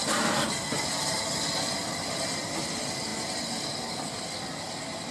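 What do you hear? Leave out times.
Southern Railway S15-class 4-6-0 steam locomotive No. 847 rolling slowly in past the platform, tender-first, its wheels clicking over the rail joints and steam hissing.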